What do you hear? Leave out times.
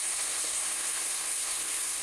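Chopped onions and split moong dal frying in hot oil, sizzling steadily as a wooden spatula stirs them.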